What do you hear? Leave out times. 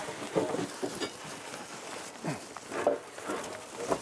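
Packing material being handled: plastic wrap crinkling and broken styrofoam rubbing and squeaking against cardboard as a heavy motor is worked out of its shipping box, with scattered knocks.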